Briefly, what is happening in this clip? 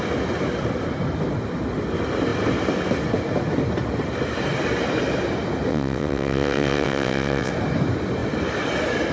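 GO Transit bilevel passenger coaches rolling past close by, their wheels clattering on the rails in repeated louder bursts.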